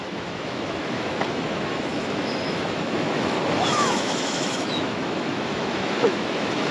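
Steady wash of ocean surf and wind, with a brief high-pitched sound lasting about a second, about three and a half seconds in.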